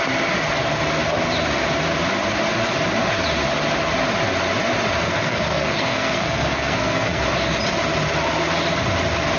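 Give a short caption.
Laser marking machine running over a steady fan hum.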